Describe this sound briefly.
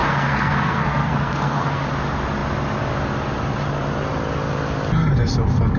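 Car driving along a city street, heard from inside the cabin: a steady hum of engine and road noise that swells and eases slowly.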